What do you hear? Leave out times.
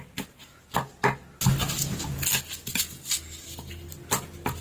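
Chef's knife chopping spring onions on a wooden cutting board in quick, even strokes, with a couple of short pauses.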